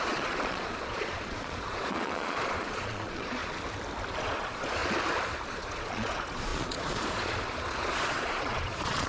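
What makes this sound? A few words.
waves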